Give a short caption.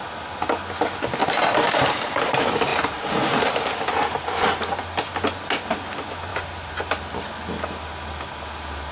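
Hands handling a CPU cooler and its cardboard box: scattered clicks, taps, light clinks and rustles.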